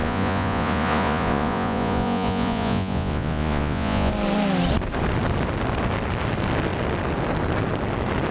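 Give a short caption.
Camera drone's motors and propellers heard from the onboard camera: a steady buzzing hum with wind rush.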